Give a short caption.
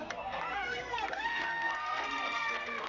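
Many voices shouting and calling over one another, fairly high-pitched: girls' lacrosse players on the field and the spectators at the sideline.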